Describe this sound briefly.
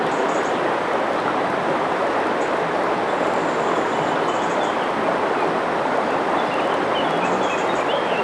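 Shallow river water flowing steadily over pebbles and rocks, with small birds chirping now and then above it.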